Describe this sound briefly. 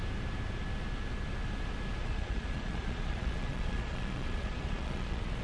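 Steady in-cabin noise of an FX Star (AS350) single-turbine tour helicopter in cruise flight: a dense low rotor and turbine drone with a few faint steady whine tones above it.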